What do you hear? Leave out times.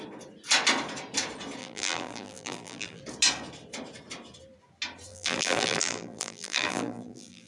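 Metal slats of a Scania L75 truck's front grille clanking and rattling as the grille is worked loose by hand, with repeated knocks.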